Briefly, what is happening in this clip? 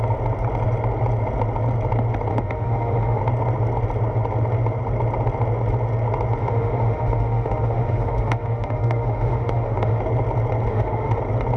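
Steady, loud low rumble of wind buffeting and road vibration picked up by a handlebar-mounted GoPro Hero 4 on a moving bicycle, with scattered faint clicks.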